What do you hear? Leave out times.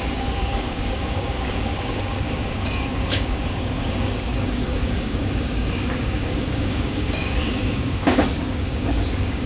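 Stadler GTW 2/6 diesel multiple unit running along the line, a steady low rumble of engine and wheels on rail.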